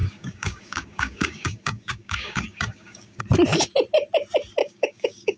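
A woman laughing in quick, short breathy pulses, about four or five a second, that turn into a higher-pitched giggle about three and a half seconds in.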